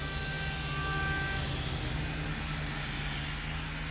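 A train horn sounds once, a single steady note lasting about a second and a half, over a steady low engine drone. It is a warning tone to track workers on the line.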